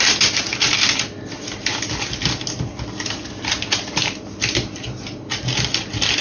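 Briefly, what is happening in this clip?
Raw potato and carrot pieces being turned by hand in oil in a paper-lined glass roasting dish.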